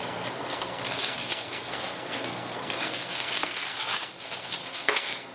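Plastic packaging bag crinkling and tearing as it is pulled open by hand, a dense crackling rustle that eases briefly near the end.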